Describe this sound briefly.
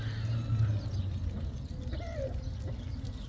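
Chickens clucking now and then, with small birds chirping, over a low steady rumble.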